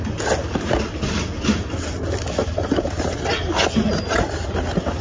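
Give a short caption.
Handling noise: a cardboard faucet box and other items scraped and knocked about on a table.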